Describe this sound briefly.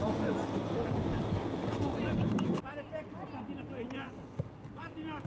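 Voices calling and shouting on an outdoor football pitch.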